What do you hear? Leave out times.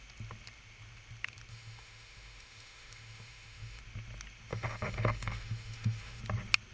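Low wind rumble on the camera microphone, with footsteps and handling knocks from walking with the camera.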